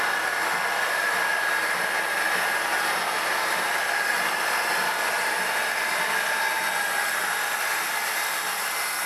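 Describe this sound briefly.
Electric starter motor turning the rotor of a J34 turbojet cutaway model.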